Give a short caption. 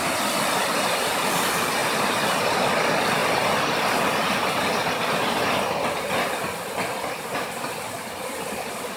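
Fast, muddy floodwater rushing through a creek channel under a small bridge: a steady rushing noise.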